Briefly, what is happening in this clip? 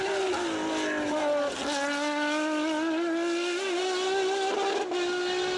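Sports prototype race car's engine running at high revs.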